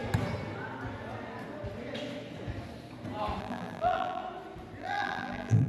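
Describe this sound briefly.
A basketball bouncing on the court during play.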